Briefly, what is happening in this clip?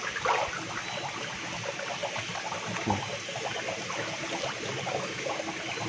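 Steady trickle and splash of water falling into a hatchery tank.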